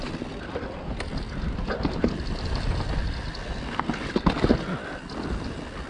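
Mountain bike on a dirt trail: wind buffeting the microphone over the rumble of tyres, with scattered clicks and rattles from the bike.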